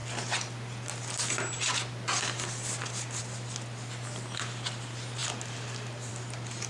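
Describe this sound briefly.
Paper and plastic handling at a cash-envelope ring binder, with a pen being used on the pages: scattered light clicks and short rustles at irregular intervals.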